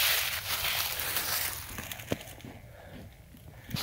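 Footsteps crunching through dry fallen leaves, soft and crackly for about two and a half seconds, then quieter with a single click.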